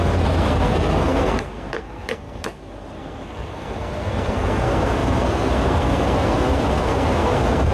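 A steady rushing noise, like wind across the microphone. It drops away about one and a half seconds in, and four sharp metallic clicks follow in quick succession as a steel pin punch is set into the rivet holes of a steel pulley. The rushing then builds back up.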